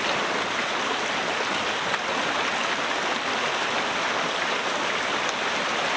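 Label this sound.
stream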